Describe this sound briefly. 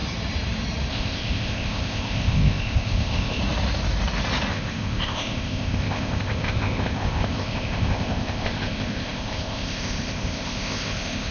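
Freight train's covered hopper cars rolling past, a steady rumble of steel wheels on rail.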